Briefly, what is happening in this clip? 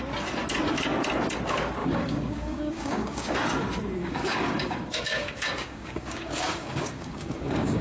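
Spanners and bolts clinking and knocking on the metal frame of a walking-tractor reaper as it is bolted together: a scattered series of short, sharp metallic clicks, with low voices murmuring underneath.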